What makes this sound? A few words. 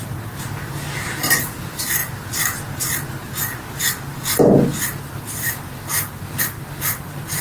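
dog brush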